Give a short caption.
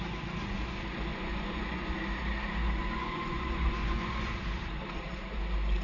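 Go-kart engine running steadily while racing, picked up by a camera mounted on the kart, with a heavy low rumble.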